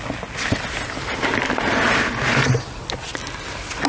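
Footsteps through long grass, rustling in several swells with a few soft clicks.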